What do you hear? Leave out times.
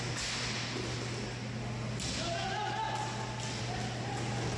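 Hockey play: repeated sharp clacks and knocks of sticks and puck, some off the boards, over a steady electrical hum.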